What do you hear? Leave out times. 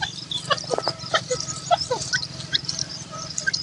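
A francolin (teetar) giving short, soft clucking notes at irregular intervals as it forages on the ground.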